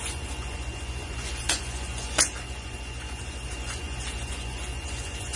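A steady low hum throughout, with four short sharp crackles and snips as plastic wrapping on a computer box is cut and pulled with scissors.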